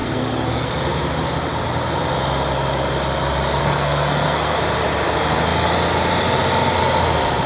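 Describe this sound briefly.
2009 International 7400 6x6 water truck's diesel engine running as the truck drives on a dirt road, growing louder as it approaches.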